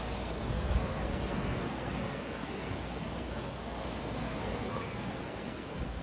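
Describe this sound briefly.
Sea waves breaking and washing onto the beach and rocks: a steady rush of surf.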